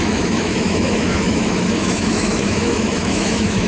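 A steady low drone from a running machine, with a brief high hiss about halfway through.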